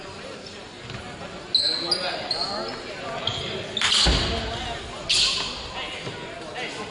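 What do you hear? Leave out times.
A basketball bouncing on a hardwood gym floor.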